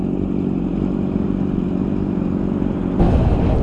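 Honda CBR600RR sport bike's inline-four engine running at steady revs while cruising. About three seconds in, the sound turns louder and rougher.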